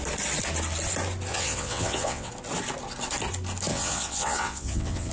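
Crinkling and rustling of foil trading-card packets being handled and torn open, with small scattered crackles and taps of cards.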